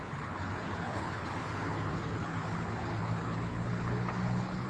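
Street traffic at a busy intersection, with the steady low hum of a nearby vehicle engine that grows stronger from about one and a half seconds in and drops away just before the end.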